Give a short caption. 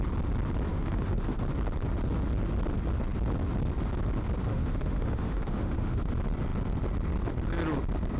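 Loud, steady wind buffeting on the microphone from a Kawasaki KLR650 motorcycle riding at freeway speed, with the bike's engine running underneath.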